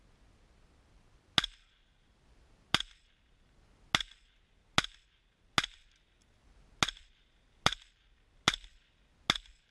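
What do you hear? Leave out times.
Semi-automatic shots from an Aero M4 rifle fitted with a Gemtech Halo suppressor, firing M193 5.56 mm ball ammunition.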